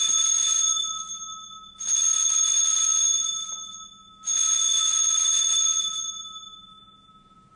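Altar bells rung three times, each ring lasting about two seconds and fading, the last dying away near the end. They mark the elevation of the consecrated host after the words of consecration.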